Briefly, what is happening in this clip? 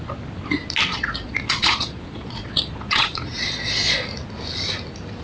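Close-up mouth sounds of a person eating instant noodles from a fork: chewing and slurping, with scattered sharp clicks.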